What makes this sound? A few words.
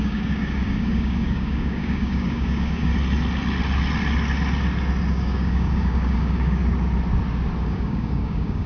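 vehicle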